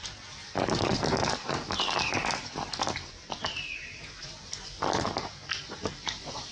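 Leaves and twigs rustling and crackling in a tree as macaques move through the branches, loudest in two bursts about a second in and about five seconds in. Between them come two short, high squeaks that fall in pitch, typical of a baby macaque's whimpering call.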